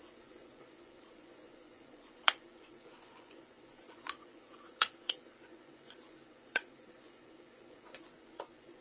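A handful of short, sharp plastic clicks and taps as the blue screw cap of a plastic cream bottle is twisted off and handled, over a faint steady hum.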